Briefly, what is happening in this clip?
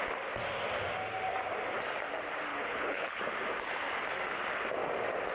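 Ice hockey game ambience in a rink: a steady wash of arena noise with indistinct voices, broken by frequent sharp clacks of sticks and puck and knocks against the boards.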